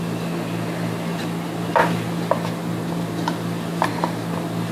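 Rolling pin flattening a slice of bread on a wooden board, with a few light knocks of the pin against the board, the sharpest about two seconds in. A steady low hum runs underneath.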